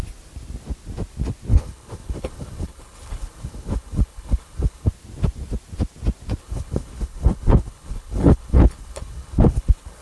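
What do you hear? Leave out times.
A fluffy puff on a wooden stick brushes and pats the microphone capsules, making a run of soft, irregular low thumps and rustles.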